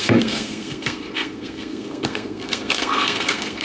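A roll of parchment paper being pushed into a plastic wrap-organizer box: one sharp knock about a quarter second in, then quick light rustling and ticking as the paper is worked into the slot.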